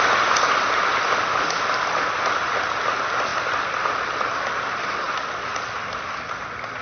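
Crowd applauding: dense clapping, loudest at the start, that slowly tapers off and dies away near the end.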